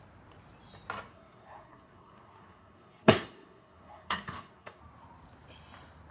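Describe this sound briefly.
Metal stunt scooter being slammed and wrenched against concrete.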